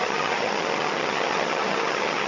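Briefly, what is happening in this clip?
Small waterfall, about 2.5 m high, pouring over rocks into a stream.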